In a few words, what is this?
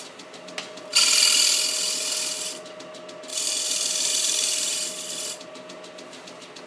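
wood lathe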